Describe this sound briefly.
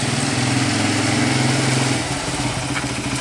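Suzuki LTZ400 quad bike's single-cylinder four-stroke engine running at low revs as it rides slowly, its level rising and falling a little.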